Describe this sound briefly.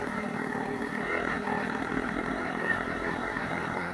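Off-road motorcycle engine running under way over rough ground, heard from on board. The engine note holds steady, with a few shifts in pitch as the throttle changes.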